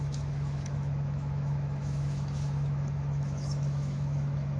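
A puppy and a white long-haired cat wrestling on a hard tiled floor: light scuffling and a few faint claw clicks. A steady low hum sits underneath and is the loudest thing throughout.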